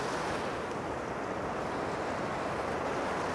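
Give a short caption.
Sea surf.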